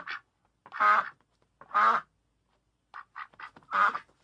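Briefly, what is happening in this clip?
Domestic duck quacking: a run of about twenty short, harsh quacks in clusters.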